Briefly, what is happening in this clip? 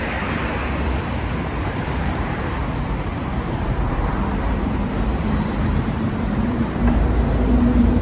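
Street traffic noise.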